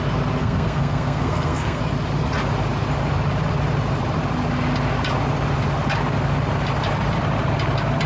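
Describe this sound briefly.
Diesel engine of a GMC dump truck idling steadily while the hydraulic dump bed is raised.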